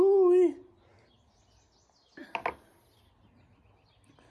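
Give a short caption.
A long hit from a disposable vape pen.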